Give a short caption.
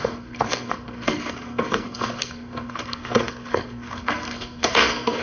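Cardboard LEGO set box being opened by hand: fingers picking, scraping and tearing at the box's sealed flaps, giving an irregular run of clicks and sharp snaps.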